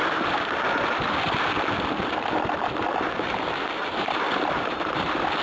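Mountain bike descending a dirt singletrack, heard through a helmet-mounted camera: a steady rushing hiss of wind and tyre noise, full of small crackles and clicks from the tyres and bike over loose dirt and stones.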